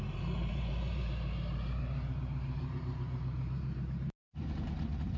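Lifted pickup truck's engine running steadily with a low hum as it rolls slowly over sand. The sound drops out for a fraction of a second about four seconds in.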